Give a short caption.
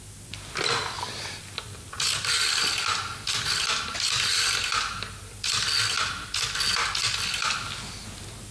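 Telephone being dialled.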